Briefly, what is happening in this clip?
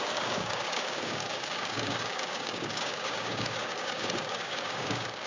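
Steady rain-like hiss, dense with fine crackle, cutting in suddenly.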